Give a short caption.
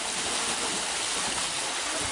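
Steady splashing and churning of water from a pack of triathletes swimming front crawl together in open water.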